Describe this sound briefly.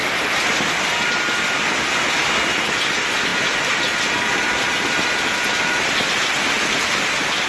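Hailstorm: hailstones and rain falling steadily and hard, a dense, even patter of ice hitting parked cars and the street.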